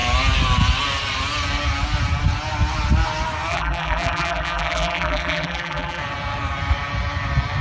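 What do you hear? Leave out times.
Plastic bottle pressed against a bicycle wheel's spokes, flicked by them in a fast, steady buzz like a small motorcycle engine.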